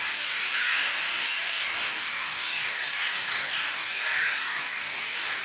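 Many wild birds chirping and calling at once, a dense, steady chorus of overlapping chirps from the trees.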